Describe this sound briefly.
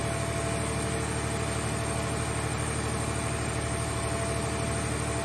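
Hydraulic scrap car baler and its grapple loading arm running with a steady, even engine-like drone while lifting a car body into the baler chamber.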